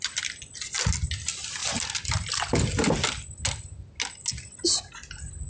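Irregular rustling and clicking of fishing gear being packed up, with a fabric bag being handled, and a few soft knocks.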